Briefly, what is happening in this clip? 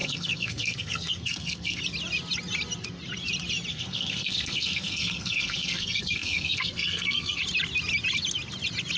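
A flock of Aseel chickens, hens and half-grown chicks, with a dense, continuous high-pitched cheeping mixed with clucks.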